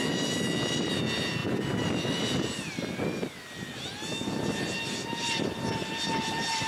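Whine of the FV-31 Cypher RC jet's electric ducted fans overhead. The pitch drops about halfway through and then holds steady, with wind gusting on the microphone, stronger in the first half.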